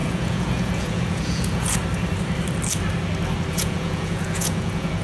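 Fingers picking and tearing at the papery cells of a larva comb, giving a handful of sharp, crisp clicks roughly one a second, over a steady low hum.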